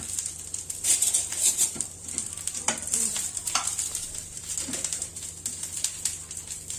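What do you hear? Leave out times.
Sautéed drumstick leaves and green chilies sizzling in ghee in a frying pan, with many small knocks and scrapes of a spatula and spoon working through them.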